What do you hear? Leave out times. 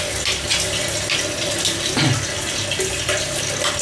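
Metal scraping and clinking as a screwdriver works inside the piston bore of a car disc-brake caliper.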